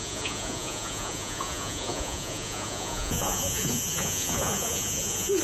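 Steady high-pitched drone of insects, which grows louder about three seconds in.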